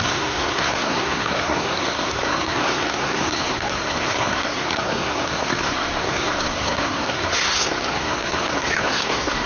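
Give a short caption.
Abaca leaf sheaths being tuxied by hand.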